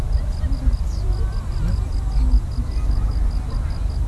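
Lull between fireworks: faint chatter of spectators over a low rumble, with an insect chirping in an even rhythm of about five pulses a second.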